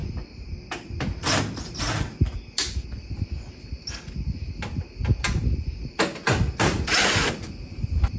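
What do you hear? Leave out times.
DeWalt cordless drill driving screws out of a stove's control panel in many short runs, with clicks and clatter between them, over a faint steady high whine.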